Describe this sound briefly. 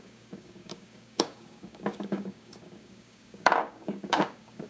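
Irregular small metallic clicks and taps as a screwdriver works the screws out of the USB bridge board's metal bracket on a bare hard drive, with the loosened parts handled between turns.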